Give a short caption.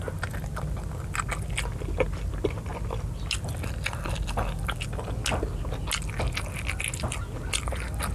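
Close-up eating of chicken neck adobo by hand: chewing and biting, with many irregular wet mouth clicks and smacks. A steady low hum sits underneath.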